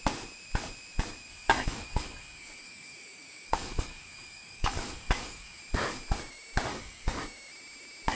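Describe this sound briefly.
English springer spaniel smacking and clicking his mouth and tongue, working at peanut butter stuck to the roof of his mouth.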